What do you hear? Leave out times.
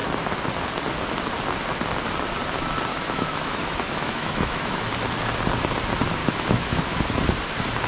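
Steady rain falling in a dense, even hiss of drops.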